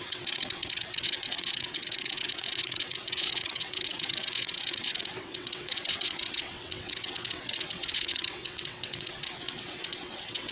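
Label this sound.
high-voltage device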